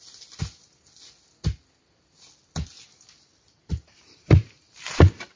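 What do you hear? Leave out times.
Green bamboo poles knocking together and scraping over dry leaf litter as they are laid down.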